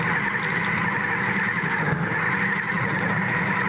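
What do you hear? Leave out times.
A radio-controlled vehicle's motor running steadily as it moves through lake water.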